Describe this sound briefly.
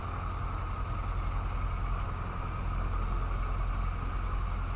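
Cessna 150's four-cylinder Continental O-200 engine and propeller running steadily at low power, heard inside the cabin.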